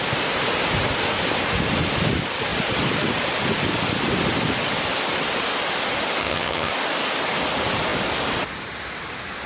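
Waterfall in heavy flow, pouring into a pool with a steady rushing sound that drops to a lower level near the end.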